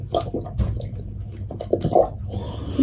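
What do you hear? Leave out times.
Close-up chewing and eating sounds.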